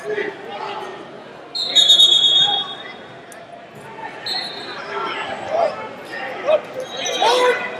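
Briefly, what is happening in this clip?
Hubbub of voices and shouts of encouragement echoing in a large hall during a wrestling tournament, with short high-pitched whistle blasts several times.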